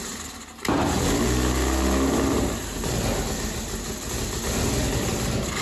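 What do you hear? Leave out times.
Opel C20XE 2.0-litre 16-valve four-cylinder race engine with a reversed cylinder head running on a water-brake dyno, being run in under load.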